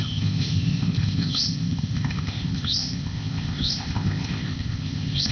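A bird calling, about five short rising chirps spaced a second or so apart, over a steady low rumble. Faint splashing of someone wading through shallow water comes near the end.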